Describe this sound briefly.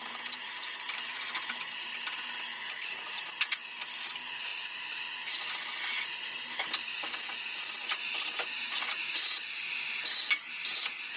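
Gas blowtorch hissing steadily as it heats bitumen underseal on a car's underside, with the scraping, clicking and knocking of a hand scraper lifting the softened coating.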